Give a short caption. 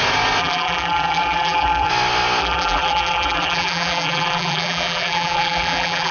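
Open Modified race cars' V8 engines at racing speed.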